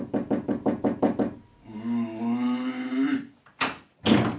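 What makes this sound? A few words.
door knock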